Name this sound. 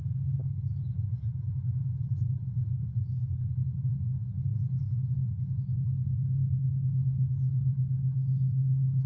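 rumble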